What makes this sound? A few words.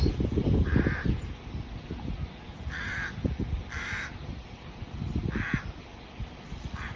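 crow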